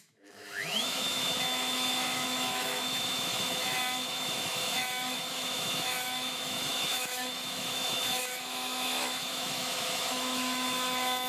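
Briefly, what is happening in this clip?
A few clicks.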